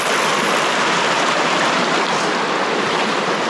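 Fast mountain creek rushing steadily, running high with snowmelt.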